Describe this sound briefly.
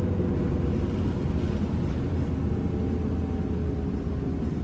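Bredamenarinibus M240 LS city bus heard from inside while under way: the engine's deep rumble rising and easing in steps as the bus pulls away and slows.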